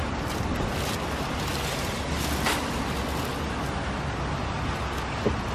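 Steady low rumble of parking-lot traffic and wind, with a few faint knocks and rustles as shopping items are set into a car's open trunk.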